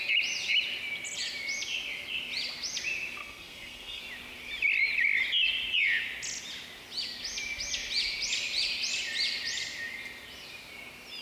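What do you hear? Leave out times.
Birds chirping.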